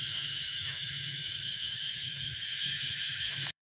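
Steady chorus of insects chirring, with a faint high pulsing trill over it. The sound cuts out completely for about half a second near the end.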